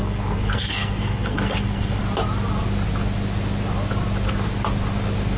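A few small clicks and clinks as an oscilloscope probe and its clip are handled on a workbench: a short rattle about half a second in, a sharp click about halfway and a lighter one near the end. A steady low electrical hum runs underneath.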